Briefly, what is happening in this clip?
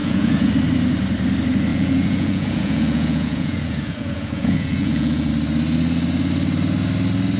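Harley-Davidson Breakout 117's Milwaukee-Eight 117 V-twin running through Vance & Hines Eliminator 300 slip-on mufflers under way. Its note climbs in pitch as it pulls through the gears, with several short dips where the rider shifts or rolls off the throttle.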